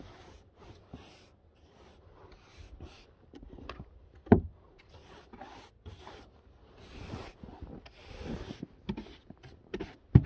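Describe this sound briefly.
Snow brush sweeping snow off a car's windows and bodywork in repeated short swishing strokes.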